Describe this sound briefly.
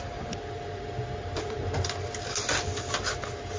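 Plastic bento tray and paper sleeve handled while the string tie is undone: scattered clicks and crinkles.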